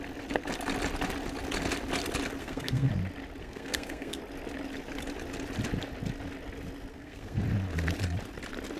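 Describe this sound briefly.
Mountain bike coasting down dirt singletrack: a steady buzz like a freehub ratcheting, over tyre rolling noise and the rattle of trail chatter.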